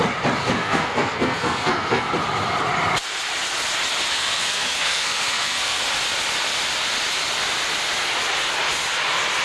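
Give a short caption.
Southern Railway S15 class 4-6-0 steam locomotive pulling away with a train.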